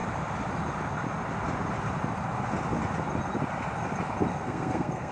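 Passenger train coaches of the Benapole Express running across a railway bridge: a steady rumble of steel wheels on the rails, easing slightly near the end as the train moves off.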